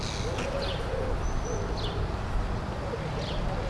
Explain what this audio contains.
Soundscapes > Urban
20250312 JardinsMontbauBusStop Birds Cars Calm
Montbau, Calm, Birds, Jardins, Bus, Stop, Cars